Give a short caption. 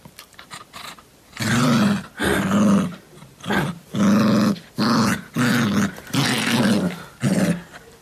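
A small Yorkshire terrier play-growling as it attacks a stuffed toy elephant.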